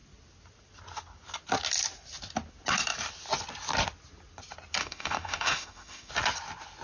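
Hands opening a plastic DVD case: a run of plastic clicks and handling rustles, the loudest a single sharp snap about two and a half seconds in. The handling stops about a second before the end, followed by one last brief click.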